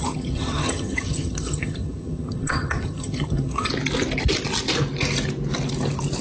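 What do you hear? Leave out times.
Hands handling raw chicken pieces and fruit on a stainless steel plate: wet squishing with scattered sharp clicks.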